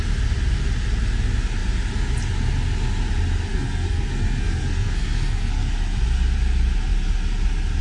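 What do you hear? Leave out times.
Steady low rumble inside a parked Cadillac CT6's cabin, with its 3.6-litre V6 idling.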